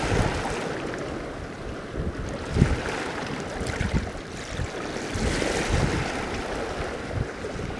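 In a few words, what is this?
ocean waves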